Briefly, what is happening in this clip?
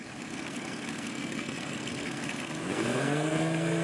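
Honda CBX's air-cooled inline-six engine being revved with the bike standing.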